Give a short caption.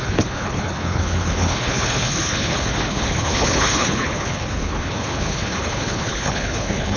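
Steady street traffic noise.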